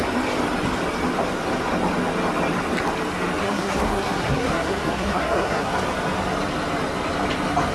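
A steady low hum with an even rushing noise under it, and two soft low thumps about four seconds in.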